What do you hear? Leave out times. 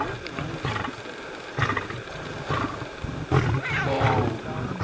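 Male lion growling in low, rough bursts over its buffalo kill.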